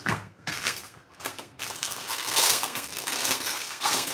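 A few light taps of plastic markers being set down, then a stretch of thin plastic packaging crinkling and crackling as it is handled and opened.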